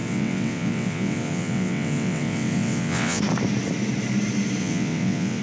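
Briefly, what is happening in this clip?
Automatic car wash tunnel running, heard from inside the car: a steady machine hum under a broad rushing noise as the hanging cloth-strip curtain works over the car.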